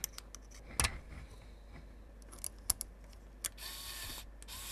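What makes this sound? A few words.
electric screwdriver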